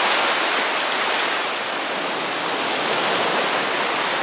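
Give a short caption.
Sea waves washing on a shore.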